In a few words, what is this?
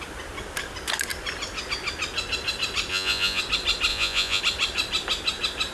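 bird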